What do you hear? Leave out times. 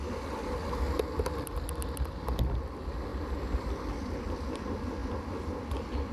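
Bicycle ride on asphalt heard from a camera on the rider: steady wind rumble on the microphone and tyre and road noise, growing a little louder.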